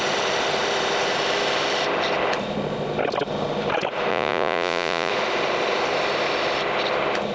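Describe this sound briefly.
Metal lathe running and turning a bronze bar down with a single-point tool in light passes toward finished diameter. A broad cutting hiss comes and goes several times; in the short gaps between cuts a lower machine hum stands out.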